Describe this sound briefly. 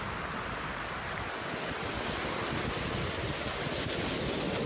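Ocean surf breaking and washing up a sandy beach.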